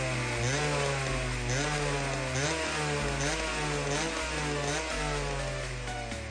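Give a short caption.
Honda NSR50/80 mini bike's single-cylinder two-stroke engine revved repeatedly while stationary.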